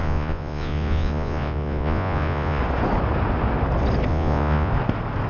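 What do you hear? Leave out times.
Motorcycle engine running as the bike rides along at road speed, with wind noise over the microphone.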